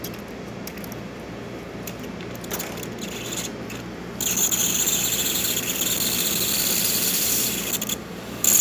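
Steam wand of a Breville espresso machine while its thermoblock is still heating up. A low hum at first; about halfway through, a high-pitched hiss of steam starts, cuts out briefly near the end and comes back stronger.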